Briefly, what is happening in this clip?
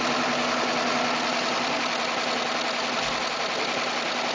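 Richrui single-head, multi-needle computerized cap embroidery machine running, stitching a logo onto a cap: a loud, steady mechanical whir of the needle drive with a constant hum beneath it.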